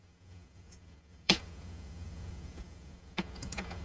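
Clicks at a computer desk: one sharp click about one and a half seconds in, then a quick run of lighter clicks near the end, over a faint low hum.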